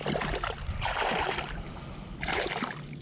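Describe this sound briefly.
Hooked speckled trout thrashing at the surface beside a kayak as it is played and netted, with repeated bursts of splashing and water sloshing.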